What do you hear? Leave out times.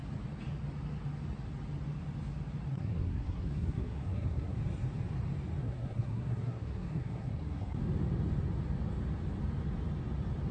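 Steady low rumble of a passenger train running along the track, heard from inside the carriage, gradually growing a little louder.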